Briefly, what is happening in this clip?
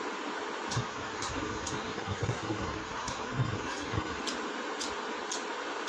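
A person eating by hand, chewing a mouthful of rice and fish curry, with irregular sharp wet clicks and soft low bumps, over a steady background hiss.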